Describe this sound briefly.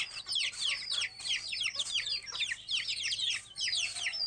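A flock of young chicks peeping without pause: many short, high chirps, each falling in pitch, overlapping one another.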